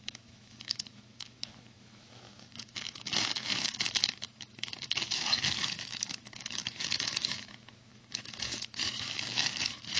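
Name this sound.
plastic bag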